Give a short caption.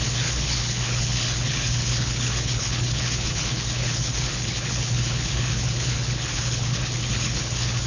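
Zetalase XLT fiber laser marking system etching lines into a black plate: a steady high hiss with a steady low hum underneath.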